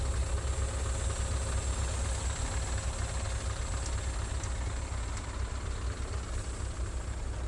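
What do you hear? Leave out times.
Heavy truck's diesel engine idling close by: a steady low rumble.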